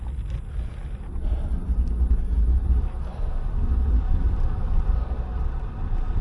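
Wind buffeting the microphone of a camera on a moving bicycle: a fluctuating low rumble.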